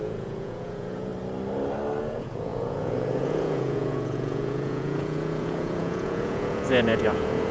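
Yamaha MT-07 parallel-twin engine running on the move. Its revs dip about two and a half to three and a half seconds in, then climb steadily as the bike accelerates, over a steady rush of wind.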